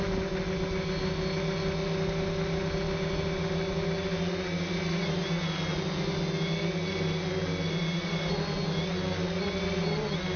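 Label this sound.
drone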